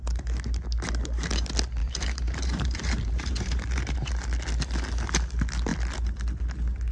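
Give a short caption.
Packaging crinkling and rustling as it is handled and opened, a dense run of irregular small rustles and clicks over a low steady hum.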